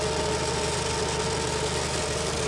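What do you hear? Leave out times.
Massey Ferguson compact tractor's diesel engine running steadily, driving the sprayer pump through the PTO, with a steady mechanical whine over the engine note.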